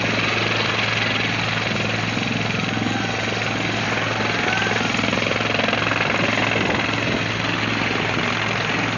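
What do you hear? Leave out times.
Helicopter taking off.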